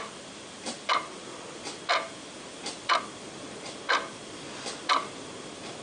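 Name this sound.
alarm clock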